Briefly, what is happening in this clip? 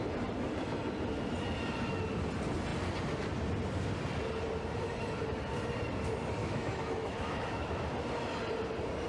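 Norfolk Southern intermodal freight train's loaded well cars passing close by: a loud, steady rumble of steel wheels on rail with clickety-clack from the rail joints.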